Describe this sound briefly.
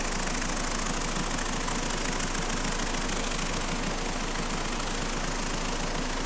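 Giant GB3 vibratory tumbler running: abrasive media and metal parts churning and rattling in the vibrating bowl over a steady low motor hum, deburring and polishing the parts.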